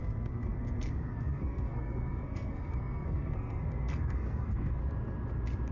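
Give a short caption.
Steady low rumble of road traffic on the highway bridge overhead.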